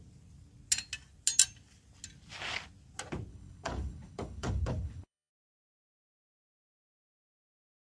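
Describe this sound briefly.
Intermittent knocks, rubs and clunks of a spare-tire lowering rod being handled and turned in the rear bumper of a Chevy Silverado, working the under-bed spare-tire winch.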